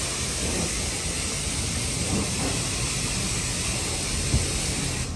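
Steady hissing drone of a Brood X periodical cicada chorus, cutting off suddenly near the end.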